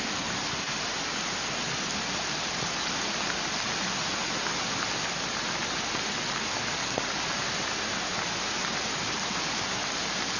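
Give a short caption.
Steady, even hiss of heavy rain and rushing floodwater.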